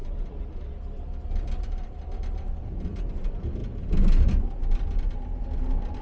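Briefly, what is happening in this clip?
Expo Line SkyTrain, a linear-induction-motor train, running along its track: a steady rumble with a whining motor tone.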